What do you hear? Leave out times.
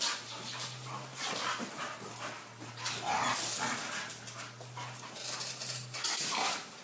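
Two dogs play-fighting: scuffling.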